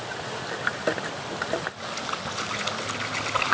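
Water splashing and trickling: scattered small, irregular splashes over a steady wash of running water.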